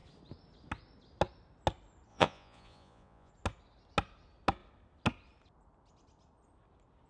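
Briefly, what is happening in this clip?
Hatchet chopping a point onto a green wooden stake propped on a chopping block.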